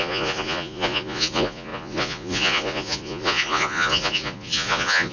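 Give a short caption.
Person eating crispy fish close to the microphone: crunching bites and chewing through crackly skin and fins, as a dense run of small irregular crackles.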